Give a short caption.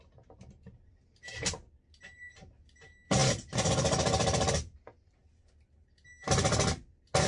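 Power drill driving a screw in to tighten a cabinet bar pull. It runs briefly.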